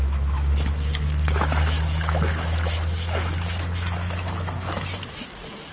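Low steady hum that cuts off about four and a half seconds in, with faint distant voices and a thin high whine behind it.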